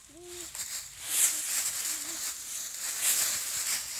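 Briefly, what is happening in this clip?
Dry fallen leaves rustling and crunching as a dog runs and pounces through a thick layer of them, in uneven surges.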